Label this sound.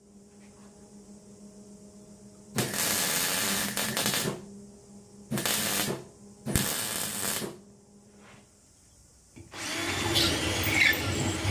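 welder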